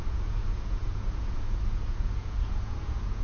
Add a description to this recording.
Heard during an all night recording. The owl seems to be flying from tree to tree. recorded with a Mix Pre 6 II and 2 Sennheiser MKH 8020s